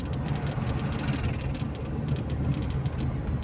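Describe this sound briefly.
Steady engine and road noise of a car driving along a city street, heard from inside the cabin, with a low hum underneath.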